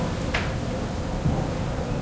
Quiet library ambience
Quiet university library, with only 10-12 people reading in silence. No voices, noise only from pen, page, book, chair and ventilation. Sometimes you can hear people outside talking and laughing.
Alterntive of my ambiance more noisy:
university, pen, ambient, soundscape, ambience, campus, background, library, page, book, field-recording, quiet